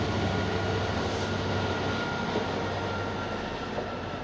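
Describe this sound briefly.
GB Railfreight Class 66 diesel-electric locomotive approaching and passing, its engine growing steadily louder.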